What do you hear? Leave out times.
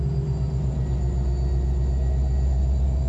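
Diesel freight train passing close by.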